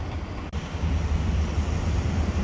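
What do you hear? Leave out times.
Steady outdoor background noise of a shipyard dry dock.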